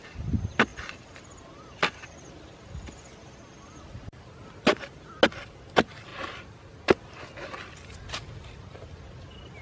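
Bamboo digging pole jabbed into hard, dry soil: about eight sharp knocks at uneven intervals, with some scraping of loose earth between them.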